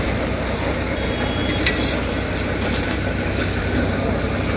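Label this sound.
engine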